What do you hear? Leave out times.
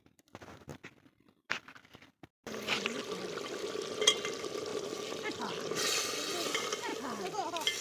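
A few faint clicks over near quiet.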